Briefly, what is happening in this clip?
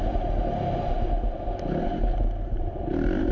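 Kawasaki KX450F motocross bike's single-cylinder four-stroke engine under hard throttle, recorded onboard.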